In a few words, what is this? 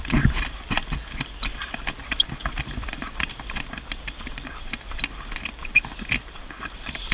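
footsteps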